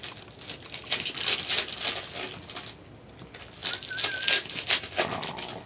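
Crinkling and rustling of plastic wrapping being handled, in irregular spells with a short lull about two and a half seconds in. A faint, brief wavering whistle-like tone sounds about three and a half seconds in.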